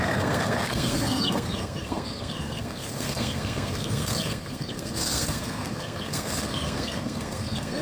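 Chickens clucking, with many short high chirps throughout; a louder steady hiss cuts off about half a second in.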